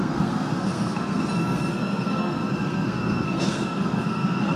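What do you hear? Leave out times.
Busan Metro Line 3 train heard from inside the car, pulling away from a station into the tunnel.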